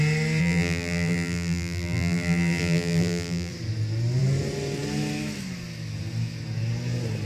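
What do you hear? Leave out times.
String trimmer (strimmer) engine running at a high steady speed, its pitch dipping briefly and picking back up several times.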